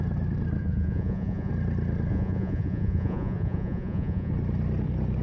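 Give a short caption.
Motorcycle engine running steadily at cruising speed, with wind and road noise and a faint, steady high whine above it.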